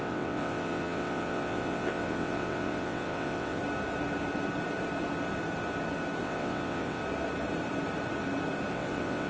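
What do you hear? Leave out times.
Steady mechanical drone of machinery noise with constant high whining tones, unbroken throughout, with a couple of faint brief clicks.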